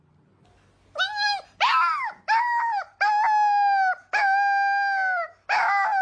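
Husky-type puppy howling: a run of about six howls starting a little over half a second in, mostly held on one pitch, the middle ones about a second long, some falling away at the end.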